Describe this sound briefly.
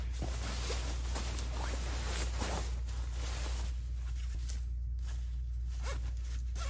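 Nylon sleeping bag rustling and crinkling as it is handled, spread out and climbed into, with a zipper being worked.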